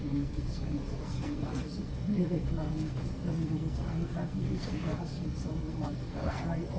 Neustadt-Nord, Köln, Deutschland - Eine Krähe hackt der anderen kein Auge aus
Two old ladys talk, complaining about neighbours who not clean the staircase properly and the former German president receiving a lifelong payment. Vontage Helge Schneider/Loriot.